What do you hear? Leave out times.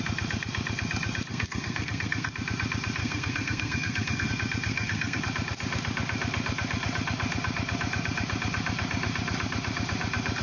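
Single-cylinder diesel engine of a two-wheel walking tractor starting up.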